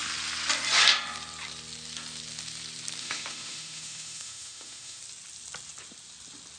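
Shaved corned beef sizzling on a hot flat-top griddle while a metal spatula scrapes and turns it, with a louder scrape about a second in. The sizzle fades toward the end.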